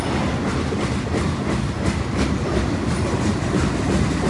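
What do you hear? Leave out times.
CN freight train's tank cars and autorack cars rolling past, a steady rumble of steel wheels on rail with clickety-clack over the rail joints.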